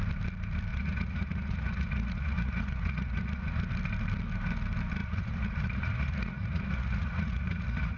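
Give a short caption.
Tractor-trailer rolling on the road, heard from low beside the trailer's wheels: a heavy, steady tyre-and-road rumble with wind.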